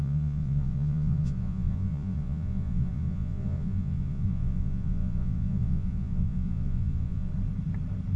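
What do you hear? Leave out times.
The twin piston engines of a 1976 Aero Commander 500S Shrike Commander, Lycoming IO-540 six-cylinders, running at low power as a steady low drone heard from inside the cockpit during the taxi.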